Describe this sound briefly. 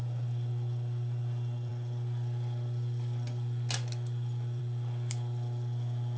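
Industrial sewing machine's motor humming steadily with a low electric hum.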